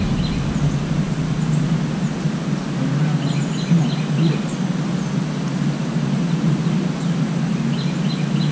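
A bird singing three short bursts of quick repeated high chirps, over a steady low rumble of outdoor background noise.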